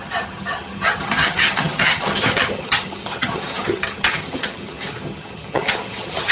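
A cocker spaniel moving about, with short, irregular scratchy and rubbing noises several times a second.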